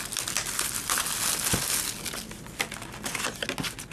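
Plastic shrink-wrap on a cardboard trading-card box crinkling and tearing as it is stripped off by hand. Quick crackles run throughout, with a longer, hissier tear about a second in.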